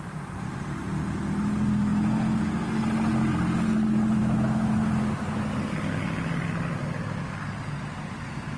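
Deep, steady engine hum of a large diesel vehicle, swelling over a few seconds and then easing off. Near the end a higher, steady tone starts abruptly.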